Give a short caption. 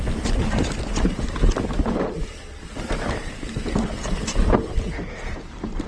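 Mountain bike riding fast down a dirt trail: wind buffeting the microphone over a low rumble from the tyres, with frequent irregular knocks and rattles as the bike goes over bumps.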